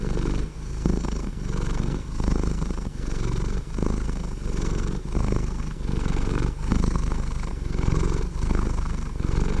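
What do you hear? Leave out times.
Domestic cat purring steadily.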